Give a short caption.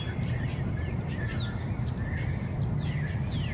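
Dense chorus of many birds calling.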